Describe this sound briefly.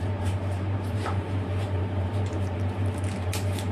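Steady low hum, like a fan or appliance running in a small room.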